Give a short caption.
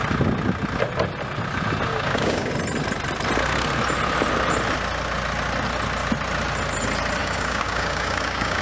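Valmet 702 tractor's diesel engine running steadily as it pushes snow with its front loader.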